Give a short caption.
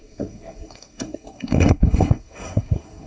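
Scattered clicks and knocks.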